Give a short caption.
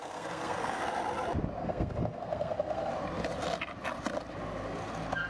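Skateboard wheels rolling over asphalt and concrete, a steady rolling noise that breaks off and changes abruptly a few times. A few sharp knocks stand out.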